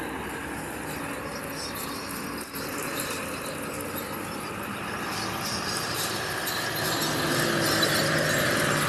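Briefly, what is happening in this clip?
Mercedes-Benz truck's V8 diesel engine running.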